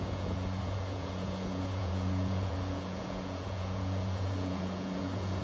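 Waterfall pouring over rocks into a stream, a steady rushing hiss, with a low steady hum underneath.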